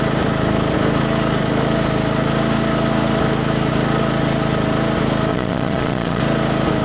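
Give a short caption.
Murray push mower's Briggs & Stratton Classic 3.5 hp single-cylinder engine pull-started.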